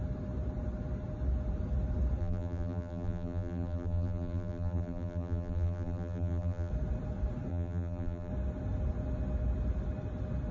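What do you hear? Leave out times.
Airliner cabin noise while taxiing after landing: a steady low rumble from the engines at idle and the wheels rolling on the taxiway, with a steady mid-pitched hum over it.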